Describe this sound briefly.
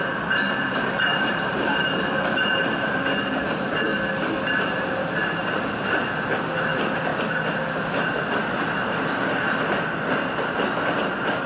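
Passenger train running at the station.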